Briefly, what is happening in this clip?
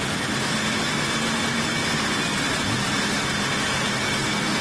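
Steady low engine drone, its pitch slowly wandering up and down.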